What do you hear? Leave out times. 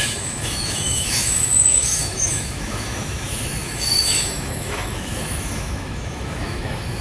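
Loaded ballast train of yellow box wagons rolling past at low speed with a steady low rumble.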